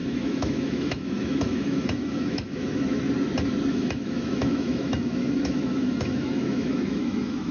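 Rhythmic percussion beat of sharp, hammer-like clanks, very evenly about two a second, over a low steady hum, fading away near the end.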